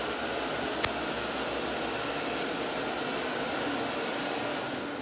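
Jet Air automatic hand dryer blowing air steadily, with one brief click about half a second in. Near the end the airflow fades as the dryer winds down.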